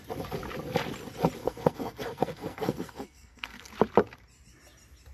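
Plastic coffee canister being shaken and its snap-on lid pressed and worked by hand, with gas from a baking soda and vinegar reaction inside: a fast, irregular clatter of knocks and clicks for about three seconds, then two sharp clicks about four seconds in.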